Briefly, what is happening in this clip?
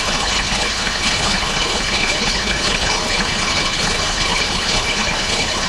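Diesel tractor engine idling steadily just after a cold start on a chilly morning of about 42 degrees, started without glow plugs or any other cold-start aid.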